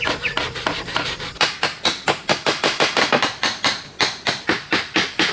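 Rapid, even tapping: a run of sharp clicks or knocks, about four a second.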